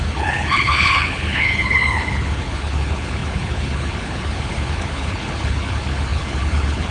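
Steady rain hiss over a low rumble, with a rooster crowing once, about half a second in, a call of roughly two seconds that drops in pitch at its end.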